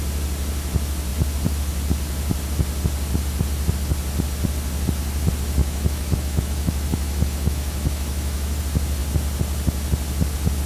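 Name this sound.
electrical hum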